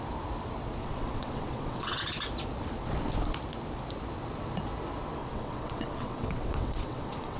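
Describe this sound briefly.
Sparrows pecking at birdseed in a saucer: scattered light clicks and ticks of beaks on seed and dish.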